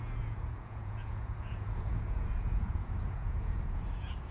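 Outdoor wind noise buffeting the microphone as a steady low rumble, with a few faint bird calls over it: a short wavering call at the start and scattered chirps later.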